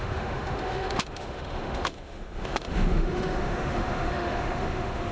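Steady low rumble of a freight train approaching head-on, with a faint steady tone that comes and goes and a few sharp clicks around the middle.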